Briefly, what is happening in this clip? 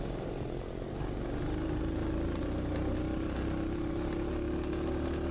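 Aveta Ranger Max cub-style motorcycle engine running steadily under load while being ridden, its note wavering a little with the throttle.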